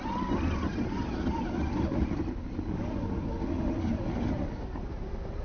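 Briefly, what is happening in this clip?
Electric drive motor and gearbox of an Absima CR3.4 Sherpa RC rock crawler whining under load as it climbs a steep rock.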